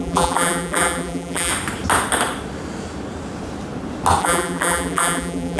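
Table tennis ball struck with a bat and bouncing on the table during serves, heard as short sharp clicks. They come in two quick runs of about five each, the second starting about four seconds in.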